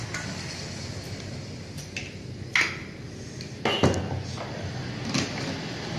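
A few sharp clinks and knocks of a glass coffee-bean jar with a metal lid, and a small steel cup, being handled, the loudest about four seconds in. A low steady hum runs underneath.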